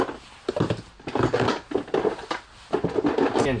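A man talking, with a sharp click about a second in.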